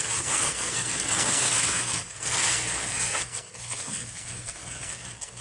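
Chicken wings being squished and turned in a wet soy-and-honey marinade by a hand in a plastic glove, with the glove rustling, in a few bursts that die away about three seconds in.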